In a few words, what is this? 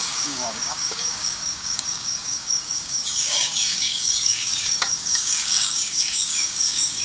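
cricket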